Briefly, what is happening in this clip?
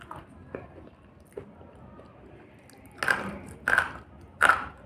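Slate pencil being bitten and chewed: a series of sharp, dry crunches, with softer chewing between.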